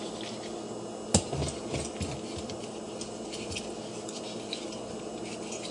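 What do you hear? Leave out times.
Plastic joints and parts of a Transformers Twin Twist action figure clicking and snapping now and then as it is twisted by hand through its transformation, over a low steady hum.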